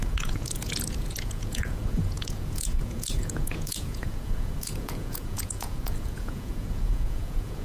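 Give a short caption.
Close-miked ASMR mouth sounds.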